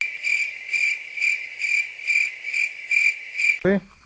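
Cricket chirping: a steady high trill that swells about twice a second, then cuts off near the end.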